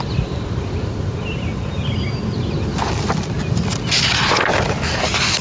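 A paper page of a hardcover picture book being turned: a brief rustle about four seconds in, over faint steady outdoor background noise.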